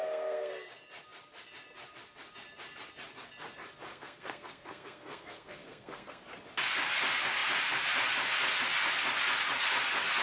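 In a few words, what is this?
steam locomotive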